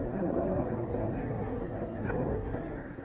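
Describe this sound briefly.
Snowboard sliding and turning through deep, tracked powder snow: a rushing hiss of snow under the board that swells and fades with each turn, with wind on the microphone. A few sharp knocks.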